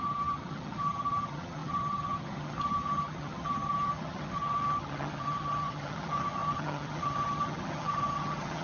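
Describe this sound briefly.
Heavy tow truck backing up, its reversing alarm beeping regularly over the steady running of its diesel engine.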